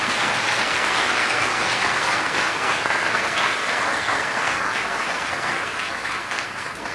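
Audience applauding, steady throughout and dying away near the end.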